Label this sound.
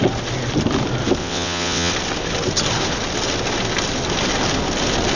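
rain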